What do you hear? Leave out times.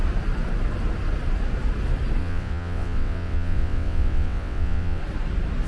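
City road traffic, with buses and other vehicles going by as a steady low rumble.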